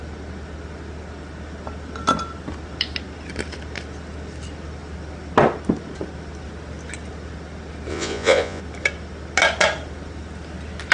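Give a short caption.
Scattered clinks and knocks of a measuring spoon against a glass measuring cup, and of kitchen items being handled on a wooden table, as a salad dressing is measured out.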